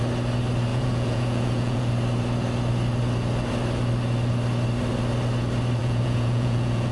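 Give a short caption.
Cessna 182's piston engine and propeller droning steadily in flight, heard inside the cabin, holding one even pitch.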